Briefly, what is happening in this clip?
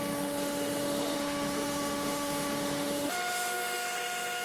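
Electric power tool running steadily while cutting the curved edge of an oak-and-epoxy resin panel: a constant motor whine over cutting hiss.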